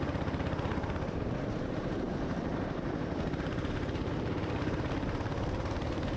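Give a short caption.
Go-kart's small petrol engine running hard as the kart laps the track, heard from the driver's seat. The engine note rises and falls as the kart goes through the corners and straights.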